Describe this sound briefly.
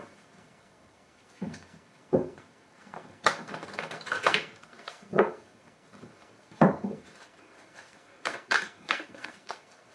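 A Grand Jeu de Mademoiselle Lenormand card deck being shuffled by hand.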